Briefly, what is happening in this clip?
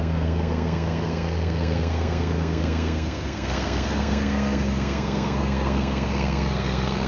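A procession of large modern diesel tractors, including a Claas and a John Deere, driving past close by on a cobbled lane. Their engines run steadily, swelling and easing as each tractor goes by.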